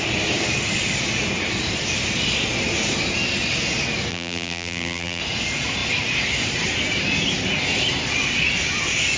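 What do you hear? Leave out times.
Grey-headed flying fox colony at its roost: a dense chorus of many overlapping high-pitched screeches and chattering calls, steady in level.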